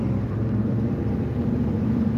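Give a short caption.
Engine and road noise of a moving vehicle, heard from on board: a steady low engine hum over tyre rumble.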